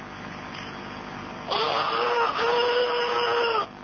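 A high, drawn-out wailing cry in two long held notes, the second ending in a downward fall, over a steady hiss.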